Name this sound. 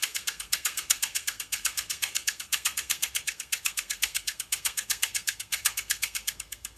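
relay computer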